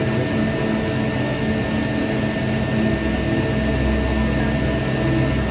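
Cabin noise of a De Havilland Canada DHC-6-300 Twin Otter: its two Pratt & Whitney PT6A turboprops and propellers make a steady drone with a thin high tone over it. A deeper rumble grows stronger about midway.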